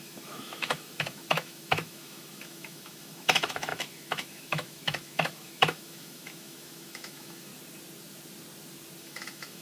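Typing on a computer keyboard: a run of irregular keystrokes for about six seconds, then it stops, with a few faint clicks near the end.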